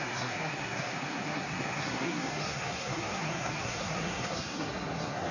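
Steady rushing outdoor noise with a bird repeating a short, high, falling note over and over, roughly every half second.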